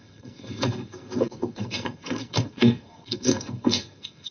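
Light, irregular clicks and taps of a screwdriver, small screws and a metal heat-sink bracket against a plastic instrument cluster housing as it is screwed back together, with one sharper tap a little past halfway.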